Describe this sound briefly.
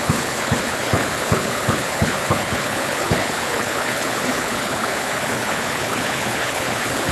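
Small rocky creek, water running steadily over stones.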